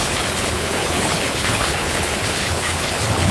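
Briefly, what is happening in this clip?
Heavy rain falling steadily, water streaming off a roof edge and splashing onto a paved floor and potted plants.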